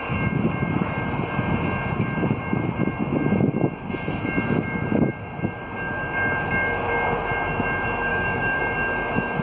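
Via Rail passenger train led by an F40 diesel locomotive running toward and past the listener, its engine rumbling and its wheels clattering on the rails. A level-crossing bell rings with a steady repeating ding.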